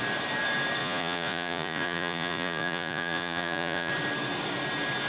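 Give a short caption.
Automatic powder-liquid intensive mixer running steadily as it churns white powder into a vortex in its stainless-steel bowl. It makes a constant, loud rushing noise with a high, steady whine.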